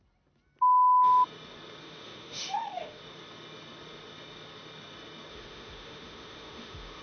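A single loud, pure, steady beep tone lasting about half a second, about half a second in, of the kind added in editing. It is followed by steady room noise with a faint high whine and one brief sharp sound about two and a half seconds in.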